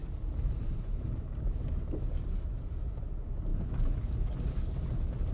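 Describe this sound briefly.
Pickup truck driving along a gravel dirt road, heard from inside the cab: a continuous low rumble of engine and tyres on the loose surface, with scattered small knocks and rattles.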